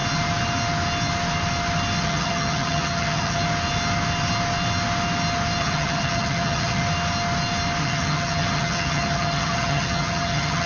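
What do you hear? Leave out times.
Bacci T4MO CNC wood machining centre running inside its closed enclosure: a steady high whine over an even rushing noise that holds constant throughout.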